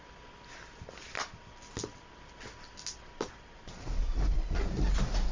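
Six-sided dice being rolled on a table: a few separate sharp clicks spread over several seconds, followed near the end by low rumbling handling noise.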